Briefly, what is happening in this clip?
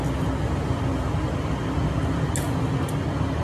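Steady city street ambience: a continuous low traffic rumble with a steady hum, and a couple of faint clicks.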